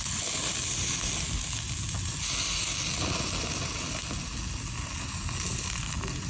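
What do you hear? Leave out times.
Chicken drumsticks sizzling on the wire grate of a small charcoal grill. The hiss swells louder several times and is broken by a few sharp clicks as wooden chopsticks turn the pieces on the grate.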